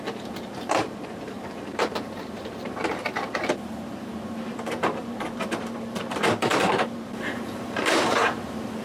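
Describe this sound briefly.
Scattered clicks, knocks and short plastic clatters as an HP Photosmart C5180 inkjet printer's casing and screws are worked loose and lifted off by hand with a screwdriver, with a few louder clatters spread through.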